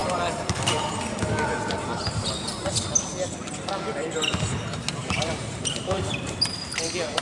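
Basketball shoes squeaking in short, repeated chirps on a hardwood court, with a basketball bouncing and sharp knocks among them, over the chatter of players' voices in a large gym.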